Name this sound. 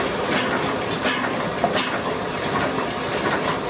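stationary engine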